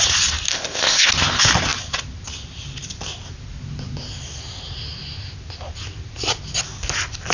Sound effects > Objects / House appliances
Book page flipping 01
book, flip, magazine, page, paper, read, reading, sheet, turn, turn-page